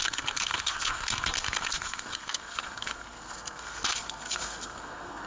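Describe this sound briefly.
Rubbing and knocking noise from a camera worn by a moving dog: a dense run of sharp clicks, crackles and rattles.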